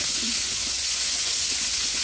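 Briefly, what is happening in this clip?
Burgers and buns sizzling on a Blackstone flat-top griddle, with a metal spatula scraping and tapping on the steel cooktop now and then.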